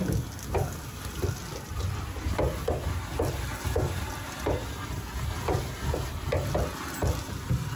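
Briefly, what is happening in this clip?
Dirt Eater industrial vacuum hose sucking up roof-cavity dust and debris between ceiling joists, with a rough low rumble.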